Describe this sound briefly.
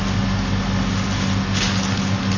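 A steady low electrical or machine hum.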